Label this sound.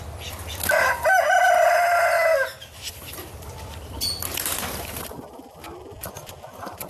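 rooster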